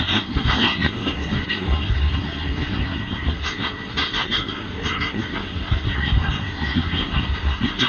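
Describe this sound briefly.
A long string of Indian Railways BOXN open-top freight wagons rolling past close by: a continuous clatter of steel wheels on the rails, with a high metallic squeal running through it.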